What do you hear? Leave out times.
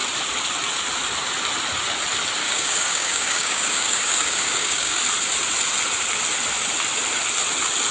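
Rows of fountain jets spraying up and splashing back into a pool.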